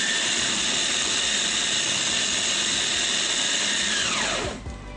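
Small electric food chopper running at a steady high whine as it grinds frozen mango cubes. About four seconds in it is switched off and the whine falls steeply in pitch as the blade spins down.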